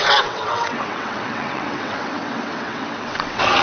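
A short waterfowl call about a quarter second in, then faint outdoor ambience over the water. A steady hum comes in near the end.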